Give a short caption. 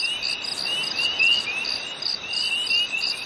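Crickets chirping in a summer night chorus: one high, evenly pulsing chirp over a denser, irregular chirping just below it.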